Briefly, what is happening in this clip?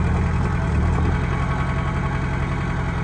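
Komatsu D20P bulldozer's diesel engine running steadily.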